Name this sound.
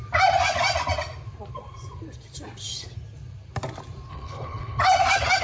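turkey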